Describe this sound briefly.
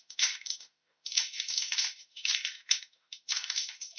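Crinkly plastic wrapper around a dishwasher tablet, crackling in quick irregular bursts as it is torn open and unwrapped by hand.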